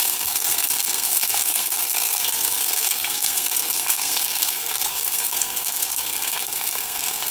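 Oil sizzling as chickpea-flour (besan) pakora fritters deep-fry in a pan: a dense, steady hiss full of small crackling pops. It starts suddenly just after the start and cuts off abruptly near the end.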